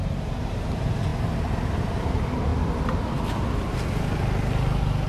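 Road traffic: a steady low rumble of passing vehicles, with a few faint clicks about three to four seconds in.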